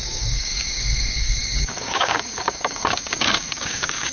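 Steady high-pitched insect chorus. From about two seconds in it is joined by a run of sharp crinkling clicks from a clear plastic takeaway food pack as fried chicken is picked out of it.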